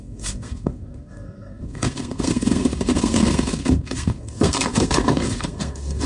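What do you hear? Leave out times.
Scissors cutting and snipping through packing tape on a cardboard shipping box, with tape tearing and cardboard flaps being handled and pulled open. Irregular sharp snips and clicks mixed with rustling.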